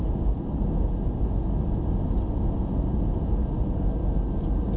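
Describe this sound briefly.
Steady jet engine and airflow noise inside an Airbus A319 cabin on approach to landing, with a faint high steady tone coming and going above it.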